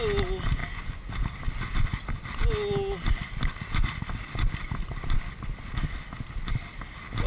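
Hoofbeats of a Thoroughbred racehorse moving on a dirt racetrack, heard from a camera strapped to the rider's chest: regular thuds of her strides with rustling and jostling of the rig.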